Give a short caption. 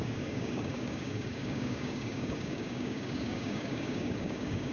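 Passenger train running along the track, heard from a carriage window: a steady rumble of the wheels on the rails.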